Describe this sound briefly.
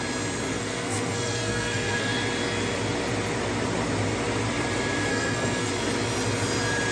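Wooden-propeller copy lathe running, its spinning cutter carving a laminated wood propeller blank: a steady machine drone with the rasp of wood being cut.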